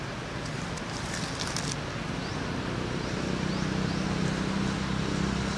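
Outdoor ambience: a low steady hum that grows louder from about halfway through, with a few faint clicks about a second in and several short high chirps in the middle.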